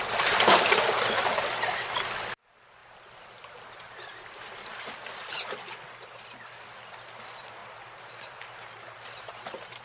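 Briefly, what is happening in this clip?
Sea waves breaking on a sandy beach, with scattered short high chirps over the surf.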